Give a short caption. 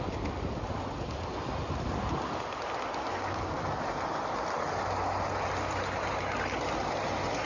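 Riding aboard a 7.5-inch gauge miniature train as it rolls along the track: a steady rumble of small wheels on the rails with light clicking.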